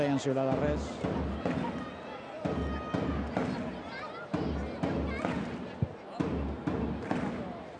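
Arena crowd voices while a basketball is bounced a few times on the hardwood court before a free throw, over a low, repeated thump.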